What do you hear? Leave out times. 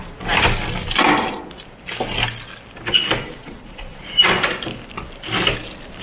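Metal clicks and rattles of a door's lever handle and deadbolt being worked by hand, with keys jangling.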